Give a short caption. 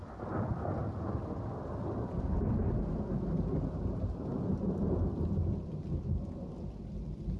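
A long low rumble of thunder over rain.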